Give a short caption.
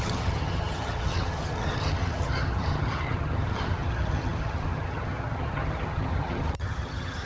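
Outdoor ambience: wind rumbling on the microphone, with birds calling.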